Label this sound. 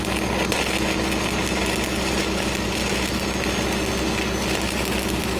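welding arc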